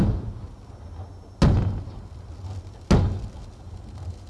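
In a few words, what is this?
fireworks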